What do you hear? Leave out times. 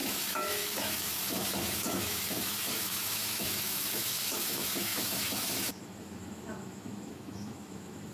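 Diced potato and onion sizzling in oil in a steel kadai, with a metal spatula scraping and stirring.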